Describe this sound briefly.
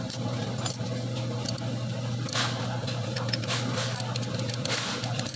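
An engine idling steadily with a fast, even clatter, and a few brief bursts of metallic rattling over it.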